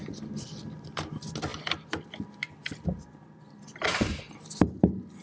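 Small metal clicks and clinks as the spring-loaded rear plug of a Darne 1926 machine gun's receiver is pushed in and slid off against the recoil spring. Two sharper clicks about five seconds in are the loudest.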